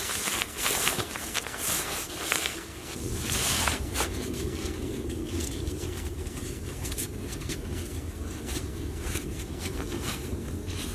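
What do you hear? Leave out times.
Nylon sleeping bag being stuffed into its stuff sack by hand.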